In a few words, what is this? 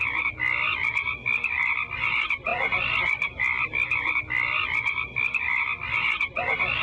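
animal calls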